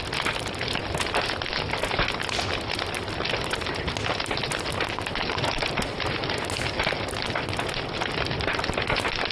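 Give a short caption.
Wood fire crackling steadily, with a dense run of small snaps and now and then a louder sharp pop from the burning logs.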